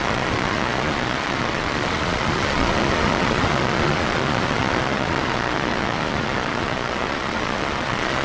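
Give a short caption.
Sea surf washing over a rocky shoreline: a steady hiss of water that swells and eases several times as waves come in.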